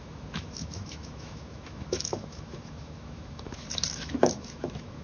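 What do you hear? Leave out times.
A kitten batting and pouncing on a feather toy on a mat inside a wire cage: faint, scattered pats, taps and rustles.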